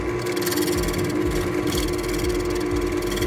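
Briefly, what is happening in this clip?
Wood lathe running with a steady hum while a turning tool cuts the inside of a spalted beech bowl with a rough, scraping hiss.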